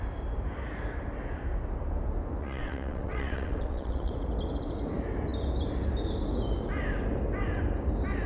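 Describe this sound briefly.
Crows cawing repeatedly, several short harsh calls in quick runs, over a steady low background rumble.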